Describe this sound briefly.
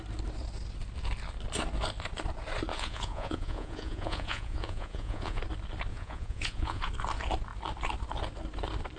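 Close-miked mouth sounds of a person eating: steady chewing with frequent short, crisp crunches.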